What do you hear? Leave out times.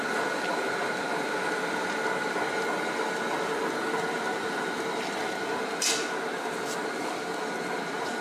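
Four-head steel-wire kitchen scourer making machine running, a steady rasping hiss over a mechanical hum.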